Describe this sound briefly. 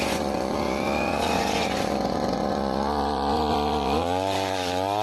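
Stihl brush cutter engine running at high revs while cutting brush.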